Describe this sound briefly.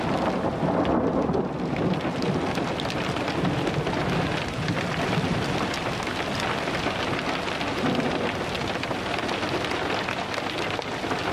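Small hailstones pelting the asphalt and the car in a steady, dense patter.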